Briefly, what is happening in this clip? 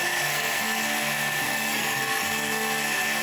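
Mini electric high-pressure washer pump running steadily with a high whine while its spray gun jets water into the air conditioner's indoor coil.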